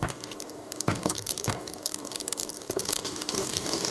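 Mustard seeds crackling and popping in hot mustard oil in a pan as a tadka (tempering): irregular sharp pops that thicken into a denser sizzle after about two seconds.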